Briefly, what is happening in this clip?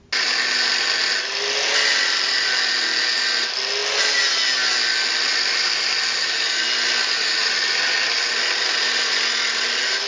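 Belt grinder running with a metal sword pommel pressed against the abrasive belt at the contact wheel, grinding it to shape.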